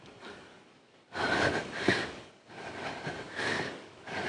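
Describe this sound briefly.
A woman crying.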